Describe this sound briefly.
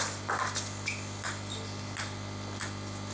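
Table tennis ball being hit back and forth in a rally.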